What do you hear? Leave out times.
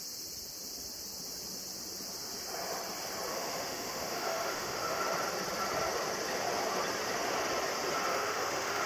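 An electric freight train of tank cars and an electric multiple unit passing on a curve.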